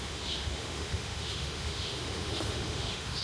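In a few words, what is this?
bird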